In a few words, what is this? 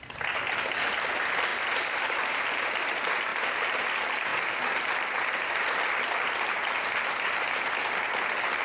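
applause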